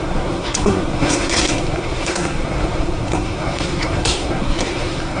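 Light, scattered clicks and clinks of metal coins being picked out of a coin album and handled in a wooden drawer, the sharpest two about half a second in and just before one and a half seconds in.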